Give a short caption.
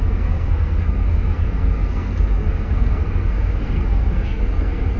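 Steady low rumble of a large container ship and its harbour tug under way at slow speed.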